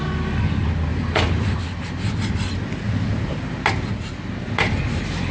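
Four sharp, short knocks or clicks at uneven intervals over a low steady rumble.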